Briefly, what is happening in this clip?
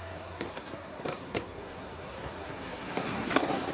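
Sea washing against a rocky shore over a steady low hum, with a few sharp clicks from a clear plastic tackle box being handled and opened.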